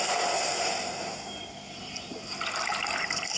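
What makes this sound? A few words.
pouring food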